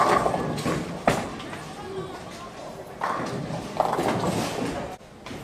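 People talking in a busy bowling alley, with a sharp knock about a second in.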